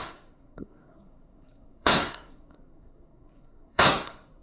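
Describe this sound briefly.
CZ 75 P-07 Duty CO2 BB blowback pistol firing single shots.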